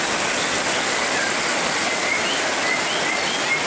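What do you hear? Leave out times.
Heavy rain pouring down steadily.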